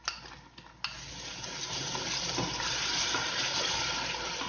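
Yoghurt sizzling as it is stirred into hot oil-and-spice masala with a wooden spoon in a stainless steel pot. Two light knocks come first, then the sizzle starts sharply about a second in, builds and eases off near the end.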